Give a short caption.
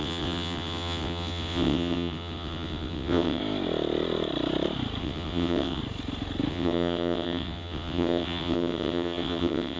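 2018 Yamaha YZ450F's single-cylinder four-stroke engine being ridden hard on a rough dirt trail, revving up and dropping off again and again as the throttle is worked. The bike rattles, with short knocks throughout.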